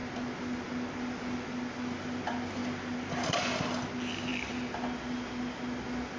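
Small single-cylinder four-stroke petrol engine of the GX200 type running steadily, driving a belt-driven piston power-sprayer pump, with a regular pulsing beat and a few brief clatters.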